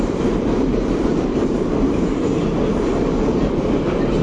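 Moscow metro 81-717/714.5A subway train running between stations, heard from inside the car: a steady, even rumble of wheels on rails and running gear.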